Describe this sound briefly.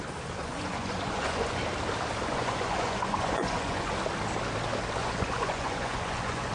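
Steady trickle of flowing creek water.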